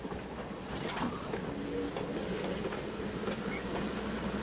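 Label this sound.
train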